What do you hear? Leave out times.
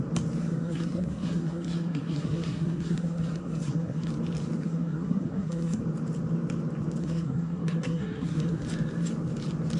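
A steady low hum, with scattered light clicks and scrapes from a small screwdriver working the screws of a small FPV drone.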